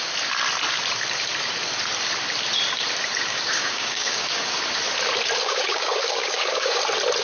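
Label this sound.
pouring water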